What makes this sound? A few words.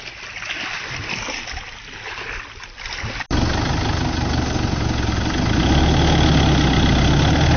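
truck engine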